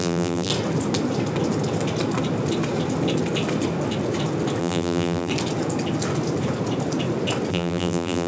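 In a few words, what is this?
rain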